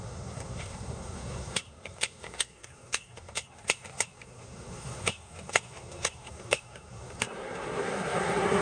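Hand-held gas torch's igniter clicking about a dozen times, roughly twice a second, then the flame catching about seven and a half seconds in, its hiss growing steadily louder.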